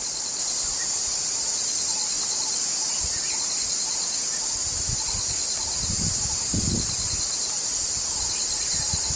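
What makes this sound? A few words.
insects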